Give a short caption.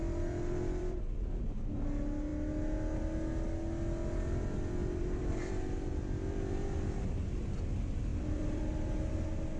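2015 Mustang GT's 5.0 V8, fitted with long-tube headers, X-pipe and Borla ATAK mufflers, heard from inside the cabin at speed.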